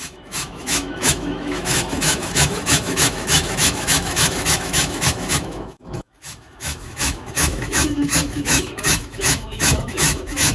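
Raw potato grated on a stainless steel box grater: even scraping strokes, about four a second, with a brief break about six seconds in, stopping shortly before the end.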